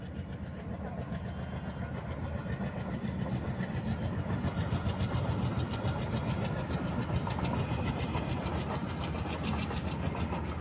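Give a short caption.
Passenger train running past on the line, a steady rumble with fast clickety-clack of wheels on rail joints.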